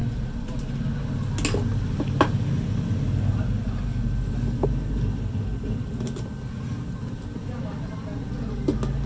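Light clicks and taps from hand tools as wires are stripped and worked into the screw terminals of a changeover breaker, half a dozen spaced out, over a steady low background hum.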